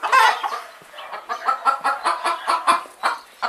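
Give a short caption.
Chickens clucking: a steady stream of short clucks, broken every so often by louder, sharper calls.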